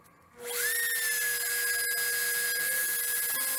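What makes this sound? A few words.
CNC router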